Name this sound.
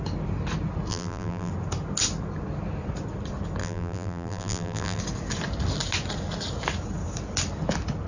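plastic wrap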